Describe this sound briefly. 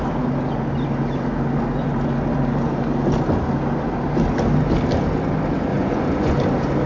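Steady engine and road noise of a car driving, heard from inside the cabin.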